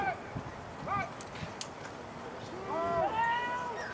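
Shouting voices at a football game as a play is snapped and run: two short calls in the first second or so, then a louder, long drawn-out yell about three seconds in, over a steady background of crowd and open-air noise.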